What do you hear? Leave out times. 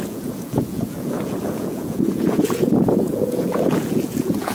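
Wind buffeting the microphone of a camera mounted on a bass boat, with water slapping the hull and many short knocks.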